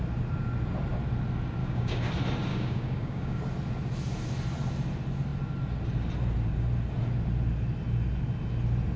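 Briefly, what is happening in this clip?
A steady low engine drone.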